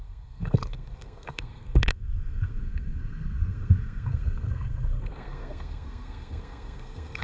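Pool water around a camera plunged under the surface: a few sharp splashes and knocks as it goes in, then a muffled underwater rumble for about five seconds, and a splash near the end as it breaks the surface again.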